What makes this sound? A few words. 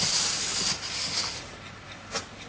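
pen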